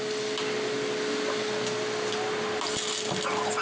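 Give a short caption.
Low mains hum from the transformer supply, with faint crackling from the overheating, smoking D-cells.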